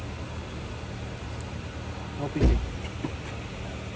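Steady low hum of a vehicle engine running, with one loud low thump about two and a half seconds in.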